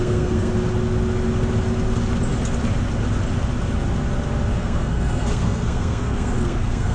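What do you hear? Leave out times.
Scania K310UB bus's 8.9-litre five-cylinder diesel and ZF Ecomat automatic gearbox running under way, heard from inside the bus with road and tyre noise. A whine in it slides and steps in pitch as the speed changes.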